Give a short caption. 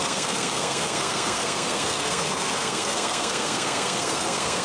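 Steady rain-like hiss, even and unbroken throughout.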